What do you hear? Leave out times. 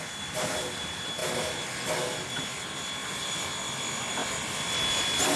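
Steam locomotive working.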